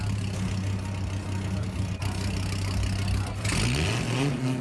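Dodge Viper GTS's V10 engine idling steadily, then revved in short blips near the end, the pitch climbing and dropping back.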